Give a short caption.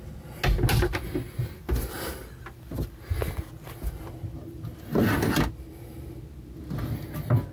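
A few knocks and clunks of a boat-cabin door or cupboard being handled.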